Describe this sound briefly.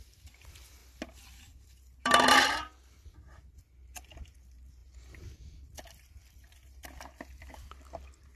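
Scattered light knocks and clinks of things being handled.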